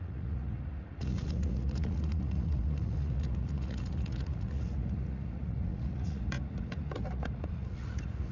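Hands working inside an RC boat hull: plastic crinkling and small handling clicks, then several sharp clicks between about six and a half and seven and a half seconds in as battery connections are made and the hatch cover is pressed on, all over a steady low rumble.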